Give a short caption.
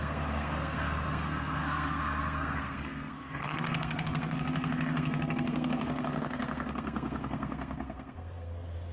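Heavy truck's diesel engine approaching, growing steadily louder.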